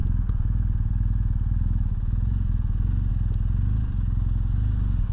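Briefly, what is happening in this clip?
BMW R1250 GS Adventure's boxer-twin engine running steadily at low revs as the motorcycle rolls slowly, with a few faint clicks.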